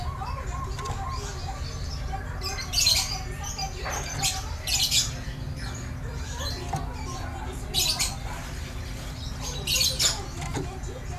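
Caged common hill myna calling: about six short, shrill, harsh calls a second or more apart, over a steady low hum.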